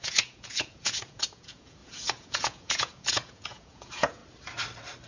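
A deck of Sibilla oracle cards being shuffled by hand: a quick, irregular run of about fifteen crisp card flicks over five seconds.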